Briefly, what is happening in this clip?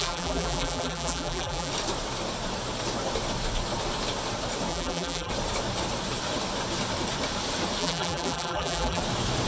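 Steady rain falling on leaves, grass and a concrete walkway, an even hiss with scattered individual drop ticks.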